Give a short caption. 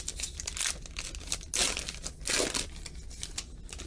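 A foil pack of 2018 Panini Unparalleled football cards being torn open by hand, the wrapper crinkling between several sharp rips.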